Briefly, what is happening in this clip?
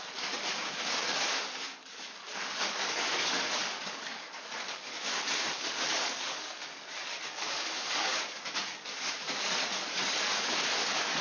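Crumpled brown packing paper crinkling and rustling in irregular bursts as kittens pounce on it and scramble through it.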